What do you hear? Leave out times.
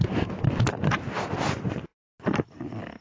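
Handling noise from a phone held close to the microphone.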